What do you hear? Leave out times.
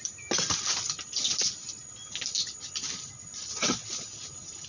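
Sharp knocks of a long-handled pruning chisel's blade chopping into oil palm frond bases, about six irregular strikes, over a steady high insect drone.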